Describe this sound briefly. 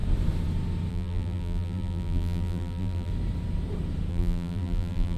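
Inside a JR Kyushu KiHa 40 diesel railcar accelerating after pulling away. Its Komatsu SA6D125HE-1 diesel engine with a TACN-22-1600 transmission runs with a steady low drone under a whine that slowly rises in pitch as speed builds. Occasional clicks are heard.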